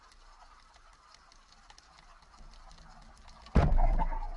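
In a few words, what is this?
speargun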